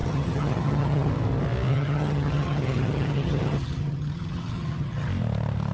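Small underbone motorcycle engines running, with a rough low hum under a steady wash of noise; the sound shifts a little about three seconds in.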